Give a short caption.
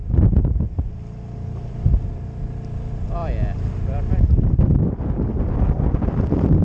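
Outboard motor of an RNLI Y-class inflatable running under way, with wind buffeting the microphone and water slapping and splashing at the hull.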